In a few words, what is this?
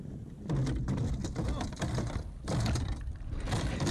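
wind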